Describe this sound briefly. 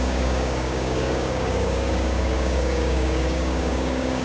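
Steam boiler unit running with a steady, loud machine drone.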